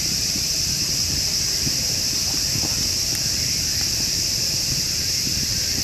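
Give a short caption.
Steady, high-pitched chorus of summer insects in a forest, unbroken throughout, over a low steady rumble.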